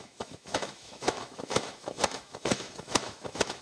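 Satin fabric of a double-layer bonnet being shaken and flapped by hand, giving sharp snaps and rustles about three or four times a second.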